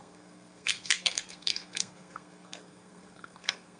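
Teeth biting down on and crunching a rock-hard sour gumball: a quick run of sharp cracks about a second in, then a few single cracks later on. The gum is really hard, which the chewer puts down to the candy having been melted or left in the sun.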